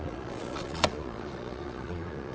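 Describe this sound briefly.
Vinyl LP sleeves being flipped through by hand in a record crate.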